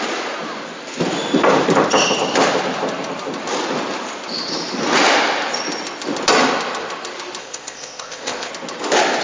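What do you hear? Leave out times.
Squash rally.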